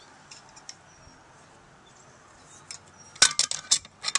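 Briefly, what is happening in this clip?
Sharp metallic clinks and knocks of steel parts from a cut-open scroll compressor being handled as its shaft is worked out.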